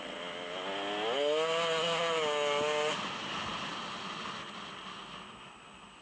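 Dirt bike engine heard from the rider's helmet camera, revving up hard for about two seconds, then cut off suddenly as the throttle closes, leaving a fading, quieter run.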